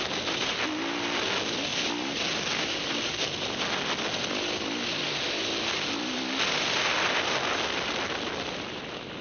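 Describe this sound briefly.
Motocross bike engine pulling hard under throttle, close to the microphone.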